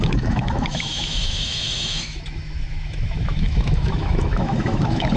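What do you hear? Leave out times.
Underwater sound of scuba diving: bubbles from the divers' exhaled breath rumbling and gurgling.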